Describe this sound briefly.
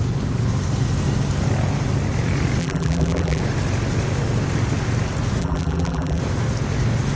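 A boat's engine running with a steady low drone, heard from on board while cruising, with water and wind noise over it.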